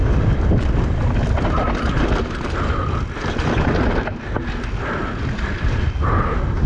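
Mountain e-bike descending a rough dirt and rock trail at race speed: steady wind buffeting on the camera microphone, tyres rumbling over the dirt, and the bike rattling over bumps, with several short whines.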